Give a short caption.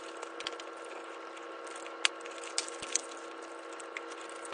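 Soft eating sounds: scattered crunches and light clicks as honey-glazed fried chicken is picked up with wooden chopsticks and chewed, over a steady faint hum.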